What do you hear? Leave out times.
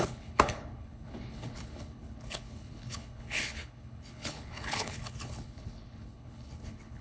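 Cardboard scratch-off lottery tickets being handled and shuffled by hand: faint scattered rustles, light taps and short swishes.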